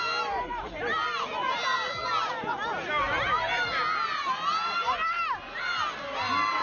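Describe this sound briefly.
Sideline spectators at a youth football game shouting and cheering during a play, many high voices overlapping, with no words standing out.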